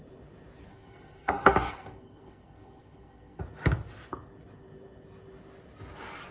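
A coconut-shell bowl and a wooden tray handled on a countertop: a scraping clunk about one and a half seconds in, then a sharp wooden knock about four seconds in as the bowl is set down on the tray, followed by a light click and a soft rub.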